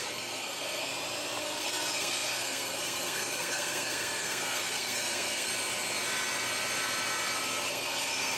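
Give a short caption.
Jobsite table saw running and ripping rough-sawn boards, the blade cutting along a bark-covered live edge. Loudness swells and eases as the wood is fed through, with a brief high whine coming and going.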